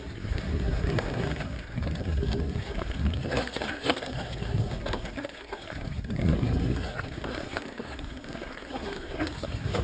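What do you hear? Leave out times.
Mountain bike descending rocky singletrack: tyres rolling over loose stones, with the bike rattling and many sharp clicks and knocks as it hits rocks, over a low rumble.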